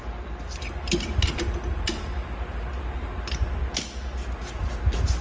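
Irregular metal clinks and taps of hand tools as a stud remover on a ratchet is handled and fitted over a cylinder-head stud in a cast-iron A-Series engine block. The sharpest clink comes about four seconds in.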